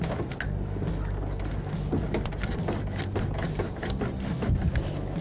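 Scattered, irregular light clicks and taps of hand tools and parts being handled, with one duller knock late on, over a steady low hum.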